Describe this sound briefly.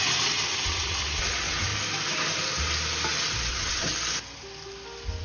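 Diced onion and garlic frying in olive oil in a stainless-steel pan, sizzling steadily, with the wooden spatula tapping and scraping the pan.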